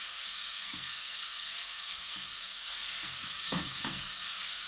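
Thin-sliced chicken frying in chili-garlic oil in a stainless steel stockpot, a steady sizzle, with a spatula stirring and scraping through it; the strokes are strongest about three and a half seconds in.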